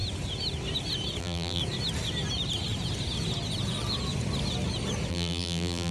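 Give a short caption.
A flock of domestic chicks peeping continuously, many short high cheeps overlapping one another, over a steady low rumble.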